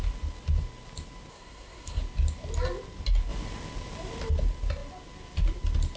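Computer mouse clicking irregularly, with dull low knocks from the mouse and desk.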